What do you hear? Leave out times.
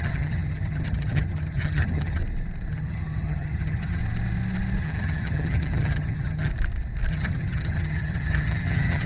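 Motorcycle engine running at low, steady revs on a dirt track, its pitch rising and falling a little, with wind noise on the microphone and scattered sharp knocks from the bumpy surface.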